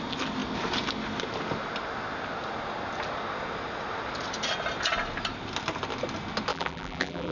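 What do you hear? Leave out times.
Scattered metal clicks and clanks from a hydraulic floor jack and jack stands being set and worked under a car.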